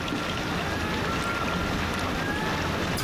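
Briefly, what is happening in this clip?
Steady wind and water noise around a boat, with a low hum underneath.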